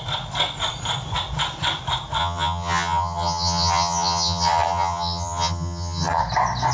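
A steel nut spun by hand along a threaded rod fixed through a plastic tub lid: rapid light clicks, about five a second. About halfway through they give way to irregular knocks and high chirping squeaks.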